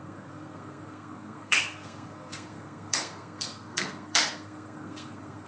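Fingers snapping: about six sharp snaps spread irregularly over roughly three seconds, over a faint steady room hum.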